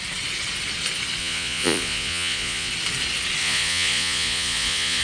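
Cubed steak sizzling on a hot, oiled flat-top griddle of a gas grill: a steady frying hiss that grows a little louder after about three and a half seconds.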